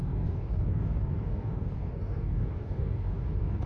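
Steady low rumble of a car driving at road speed, heard from inside the cabin, with its tyres running on rain-wet asphalt.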